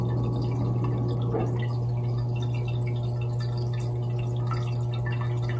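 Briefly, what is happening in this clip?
Aquarium pump humming steadily, with water trickling and dripping in the tank.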